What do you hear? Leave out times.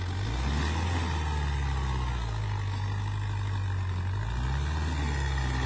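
Farmtrac tractor's diesel engine working under load as it pulls a heavily loaded sugarcane trolley, its note dropping and climbing again several times as the revs change.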